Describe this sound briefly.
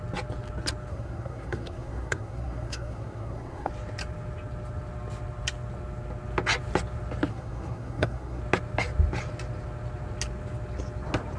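Close-up eating sounds: a wooden spoon clicking and scraping on a tray as rice and sardine are scooped up, with mouth sounds of chewing.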